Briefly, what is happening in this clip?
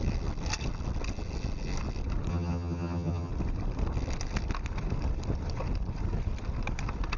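Steady rumble of a cyclocross bike's tyres on a forest trail, heard through heavy wind noise on a handlebar-mounted camera's microphone, with scattered short rattles and knocks from bumps in the trail.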